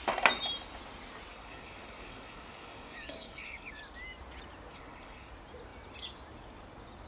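Birds chirping in short, scattered calls over a steady background hiss, with a sharp knock about half a second in.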